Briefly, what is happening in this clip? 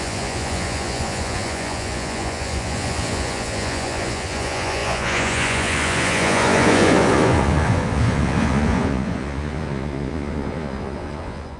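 Aircraft-carrier flight-deck noise: steady wind and machinery hiss.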